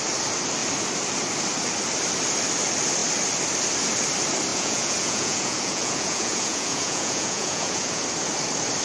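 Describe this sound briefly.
River water rushing and churning around concrete culvert pipes: a steady, even rush.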